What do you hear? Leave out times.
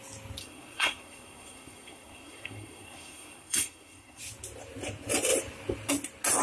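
A spatula knocking against an aluminium pan of sugar syrup as rusk slices are pressed into it.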